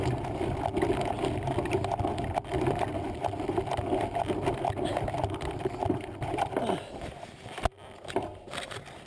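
Mountain bike riding over a rough woodland trail: steady tyre and wind noise with constant rattling and knocking from the bike and the handlebar-mounted camera. About seven and a half seconds in there is a sharp knock and the noise drops off, leaving a few scattered bumps.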